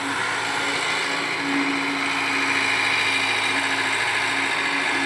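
Caterpillar 307 mini excavator's diesel engine running steadily as the machine digs soil, a continuous even hum.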